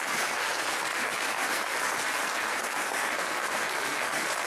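An audience of several dozen people applauding, a dense, steady clapping.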